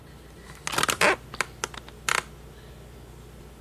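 Handling noise from a small plastic-and-metal USB SD card reader being picked up and worked in the hands. A cluster of sharp clicks and scrapes comes about a second in, then two single clicks and a short scrape a little past two seconds.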